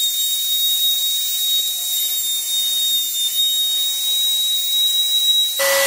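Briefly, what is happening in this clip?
Aldi Ferrex palm router running as it cuts letters into wood along a template, a steady high whine.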